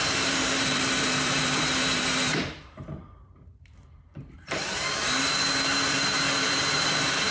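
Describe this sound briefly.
Cordless drill running in repeated bursts.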